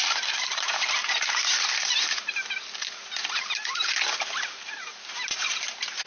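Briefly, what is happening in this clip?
Large scissors slicing along packing tape on a cardboard box: irregular crackles, scratches and a few small squeaks from the tape and cardboard.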